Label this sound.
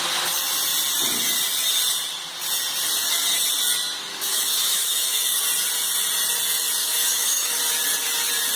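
CNC router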